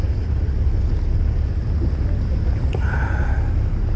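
Steady low rumble of a fishing boat's engine running, with wind rushing over the microphone.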